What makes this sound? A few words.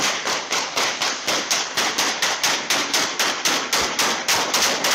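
gunshot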